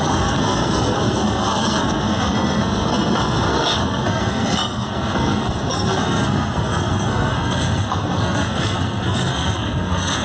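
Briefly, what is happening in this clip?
Freight train of container cars rolling along the rails: a steady wheel noise with scattered faint clicks.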